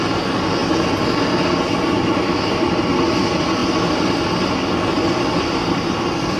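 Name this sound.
gas torch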